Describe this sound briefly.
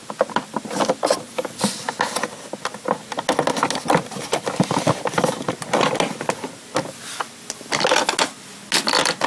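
Hard plastic pieces of a Hot Wheels Car Wash playset being handled and fitted together.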